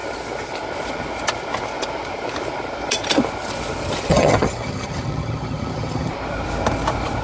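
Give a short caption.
Steady low hum heard from inside a car cabin, broken by a few sharp clicks and knocks.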